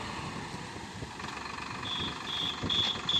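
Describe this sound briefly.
Farmtrac 60 Powermaxx tractor's three-cylinder diesel engine running as it pulls a heavily loaded trolley.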